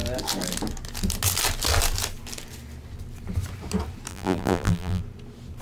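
Foil trading-card pack being torn open and its wrapper crinkled, loudest about one to one and a half seconds in, followed by lighter scattered rustles and clicks as the cards are handled.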